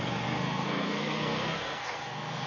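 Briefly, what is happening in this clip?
A motor vehicle engine running steadily with a low hum.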